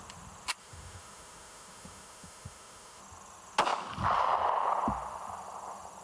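Glock 26 9mm pistol: a sharp metallic click about a second in, then a single loud shot just before the middle, followed by about a second and a half of echo rolling back.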